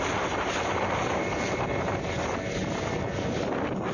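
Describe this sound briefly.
Boat engine running steadily at high speed, its hum mixed with a loud rush of water past the hull and wind on the microphone.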